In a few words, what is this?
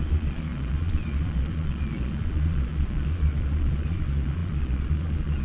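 insects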